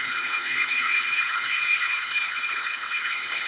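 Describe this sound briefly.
Blade mCX2 micro coaxial RC helicopter in flight: the steady high-pitched whine of its small electric motors with the whir of its counter-rotating rotors.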